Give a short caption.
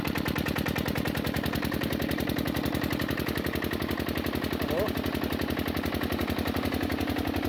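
Single-cylinder Petter-type diesel engine of an irrigation pump running steadily, with a rapid, even exhaust beat. It has just been crank-started and runs with its fuel system freshly bled of air.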